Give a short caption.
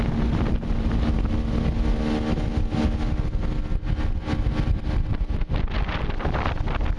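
Small aluminum fishing skiff's motor running steadily at speed, with wind rushing over the microphone.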